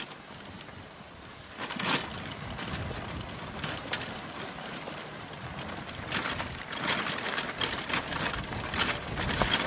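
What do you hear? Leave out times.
Wheels of a dog-pulled training cart rolling over a gravel road.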